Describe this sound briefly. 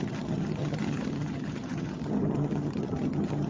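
Rain falling steadily with thunder.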